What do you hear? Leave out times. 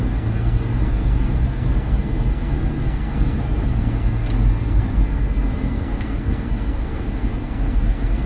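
Car cabin noise: a steady hum while the car sits at a light.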